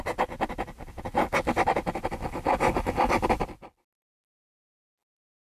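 Rapid scratching strokes of a brush across paper, with two louder sweeps near the end; the scratching cuts off suddenly about three and a half seconds in.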